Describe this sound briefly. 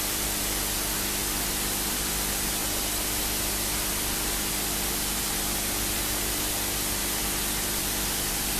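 Steady loud hiss with a constant hum of several steady tones underneath, unchanging throughout: system noise on an ROV survey recording, with no distinct events.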